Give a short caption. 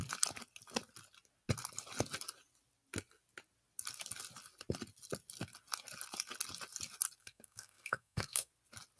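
Thick glue slime being stirred and worked in a plastic container, giving a dense run of sticky wet clicks and crackles.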